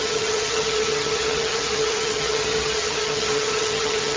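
Even static hiss with a single steady pure tone running under it, cutting out for an instant near the end and coming straight back.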